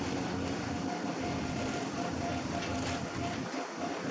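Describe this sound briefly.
Farm tractor engine running steadily while towing a passenger wagon.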